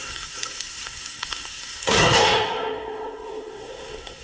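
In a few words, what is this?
rifle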